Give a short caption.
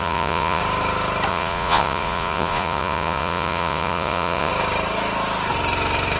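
Gas engine of a Timberwolf TW-5 log splitter running steadily.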